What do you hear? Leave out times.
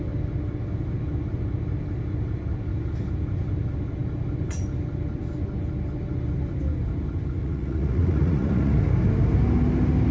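Interior sound of a LiAZ-5292.21 city bus's diesel engine idling steadily at a stop.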